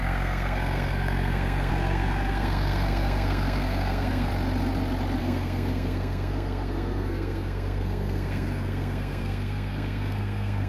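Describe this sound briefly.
Yanmar farm tractor's diesel engine running steadily while the tractor pushes crushed stone with its front blade.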